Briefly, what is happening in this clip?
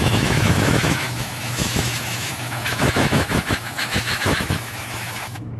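Air gun blowing long hissing blasts of air over an old vacuum-tube TV chassis to clear off dust.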